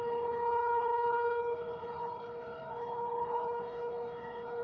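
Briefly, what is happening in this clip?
Federal Signal 508-128 rotating outdoor warning siren sounding a full alert steady tone.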